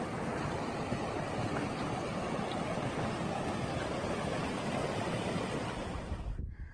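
River water rushing in a steady wash that cuts off suddenly about six and a half seconds in.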